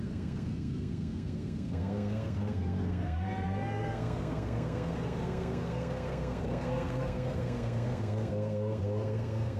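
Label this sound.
truck engine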